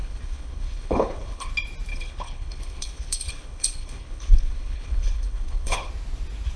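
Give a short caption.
Scattered faint clinks and knocks of metal turbocharger parts being handled: the puller and the just-removed compressor housing of a KO3 turbo.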